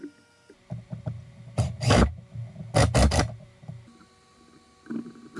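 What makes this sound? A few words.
cordless drill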